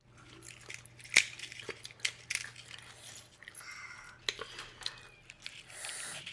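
Pani puri being handled and eaten: crisp puri shells cracking and crackling under the fingers, with sharp clicks scattered through, the loudest about one and a half seconds in, and the drip and splash of the spiced water as a puri is dipped and filled.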